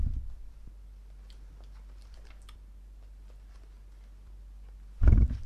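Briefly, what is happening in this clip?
Sweets tossed up and caught in an open mouth, each catch giving a loud chomp and a brief burst of chewing.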